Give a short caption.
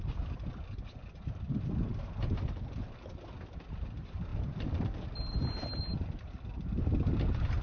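Electric fishing reel's motor whining as it winds a fish up from deep water.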